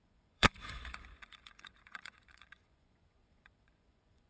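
Two pounds of Tannerite detonating in a car's trunk: one sharp blast about half a second in, followed by about two seconds of scattered crackling and clatter.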